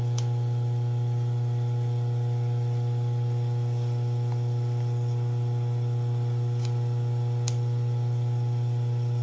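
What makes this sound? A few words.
scissors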